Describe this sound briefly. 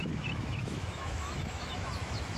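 Busy beach ambience.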